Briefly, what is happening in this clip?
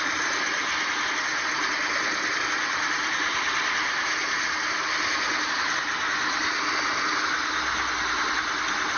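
Power drill running steadily as its bit grinds through the thick glass of a bottle, cooled by water held in a putty dam.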